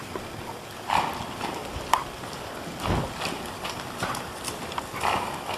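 Hoofbeats of a ridden grey quarter-type gelding on soft arena dirt, a string of uneven hoof strikes as the horse moves around the pen.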